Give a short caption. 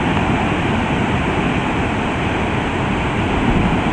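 Steady rushing of ocean surf and wind on an open tidal flat, with waves breaking on the outer reef.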